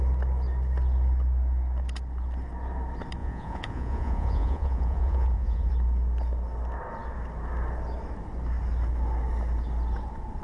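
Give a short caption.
Wind buffeting the camera microphone in a low, surging rumble, with scattered clicks and scuffs of footsteps over loose lava rock.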